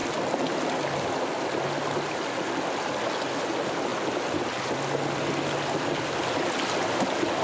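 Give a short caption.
Off-road vehicle driving through a shallow, stony river: a steady rush of water churning and splashing around the tyres, with the engine running low underneath.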